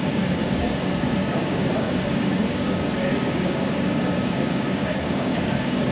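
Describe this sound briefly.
Steady hum and rushing noise of a Studer S41 CNC cylindrical grinder running under power, even in level, with no distinct knocks or grinding contacts.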